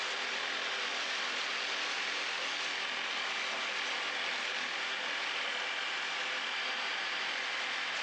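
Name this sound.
metal shear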